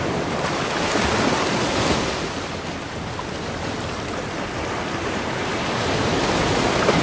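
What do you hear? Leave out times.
Small birds chirping with short, high calls over a quiet background.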